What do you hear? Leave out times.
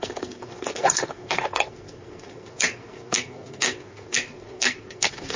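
Hands poking, pulling and pressing slime, giving crackling and clicking sounds.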